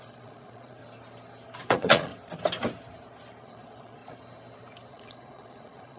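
Handling noise: a quick cluster of knocks and rustles lasting about a second, starting about one and a half seconds in, over a low steady hum.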